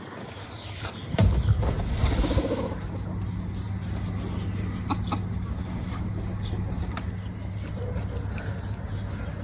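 Chickens clucking in the background, with one sharp knock about one and a half seconds in and a steady low hum underneath.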